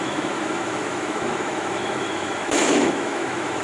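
An inflated rubber balloon bursting with one sharp pop when pricked with a pointed tip, about two-thirds of the way in.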